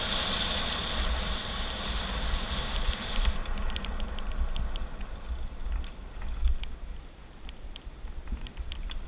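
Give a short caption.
A mountain bike ridden fast down a gravel road, heard from a camera on the rider: wind rumbling on the microphone, tyres on loose gravel, and knocks and rattles over bumps.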